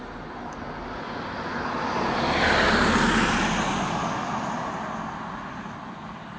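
A car passes close by. The tyre and engine noise swells to a peak about three seconds in, drops in pitch as it goes past, and fades away.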